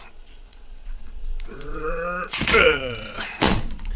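Side cutters snipping through a headphone cable with one sharp snap about two and a half seconds in, followed a second later by a second sharp click. A man's wordless hum is heard just before and after the snap.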